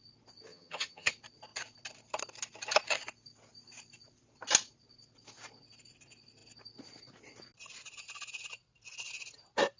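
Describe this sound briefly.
Hand cleaning of a Corvair air-cooled flat-six's cylinder head. A rag wipes and scrapes among the pushrod tubes.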